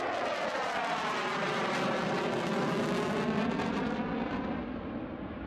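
Saab JAS 39C Gripen's single Volvo RM12 turbofan engine as the fighter passes, with a sweeping, phasing sound. The hissy top end fades about four and a half seconds in as it climbs away.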